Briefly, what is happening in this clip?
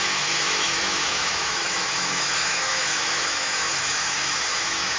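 Corded electric drill running steadily under load, its water-wetted bit grinding a valve hole through the wall of a thick glass jar. The water keeps the glass from heating up and cracking.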